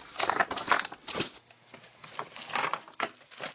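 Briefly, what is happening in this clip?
Plastic-wrapped frozen meat packages and bags crinkling and knocking irregularly as they are handled and stacked in a chest freezer.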